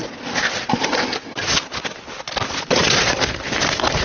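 Heavy steel tire-chain links clinking as the hooks of a bungee-style chain tightener are clipped onto the chain on a compact tractor's rear tire: a few scattered short clinks, with a quick cluster about three seconds in.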